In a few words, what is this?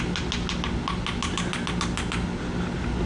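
socket set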